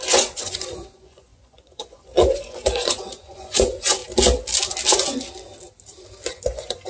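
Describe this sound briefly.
Somewhat serrated boning knife sawing through a raw turkey's backbone: irregular crunching and crackling of bone and cartilage in short strokes.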